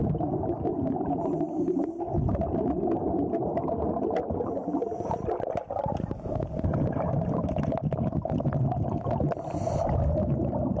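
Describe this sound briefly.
Underwater sound of a diver scrubbing marine growth off a boat hull, heard through a camera housing: a continuous muffled rumbling and scraping with many small clicks.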